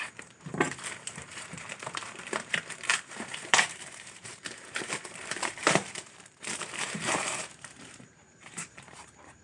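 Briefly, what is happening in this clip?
Clear plastic bag crinkling as it is handled and pulled off a parcel.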